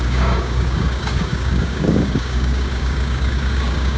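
Hyundai Porter II's four-cylinder turbodiesel idling steadily, with a sharp click about a second in and a short rattle about two seconds in as the box's side wing is unlatched and swung up.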